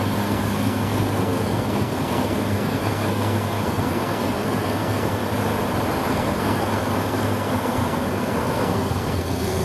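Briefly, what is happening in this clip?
Twin Garrett TPE331 turboprop engines and propellers of a Jetstream 31 droning steadily, heard from inside the cabin during the approach and landing roll.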